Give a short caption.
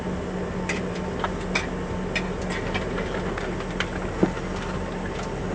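Steady cabin hum inside an Embraer ERJ145 parked or taxiing slowly on the ground, with scattered light clicks and knocks.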